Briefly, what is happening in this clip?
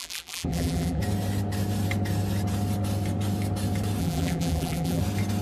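Aerosol spray can hissing primer onto a steel lock case, over a low hum. After a pause with two sharp knocks, sandpaper rubs the primed metal in quick strokes for dry sanding.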